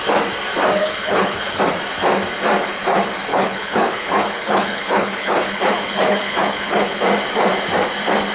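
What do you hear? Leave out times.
Narrow-gauge steam locomotive hauling a train of coaches, its exhaust chuffing in even beats over a steady hiss of steam.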